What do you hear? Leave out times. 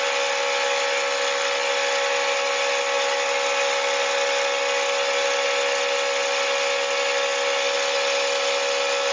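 Milling machine spindle running with the cutter taking a light pass along the edge of a metal plate as the table feeds: a steady machine hum with a constant tone.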